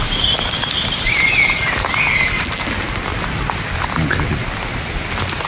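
Birds calling in short whistled phrases over a steady outdoor hiss of light rain, with scattered soft ticks of drops.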